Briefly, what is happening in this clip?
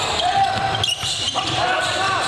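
Live gym sound of a basketball game: a basketball bouncing on a wooden gym floor, with players' and onlookers' voices echoing in the hall.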